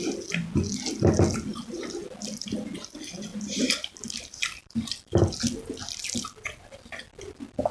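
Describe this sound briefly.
Close-up mouth sounds of chewing and lip smacking, mixed with the wet squish of rice and palak paneer mashed together by hand on a plate. The sound is a faint, irregular run of short smacks and clicks.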